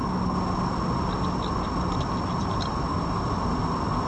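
Red fox eating dry food from a bowl: a scatter of faint crunching clicks in the middle, over a steady hiss and low hum.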